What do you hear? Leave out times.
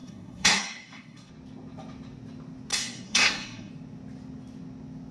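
Steel truss plates (1/4" and 3/16" plate) clanking and clinking against each other as they are fitted together by tab and slot: a dozen or so scattered knocks.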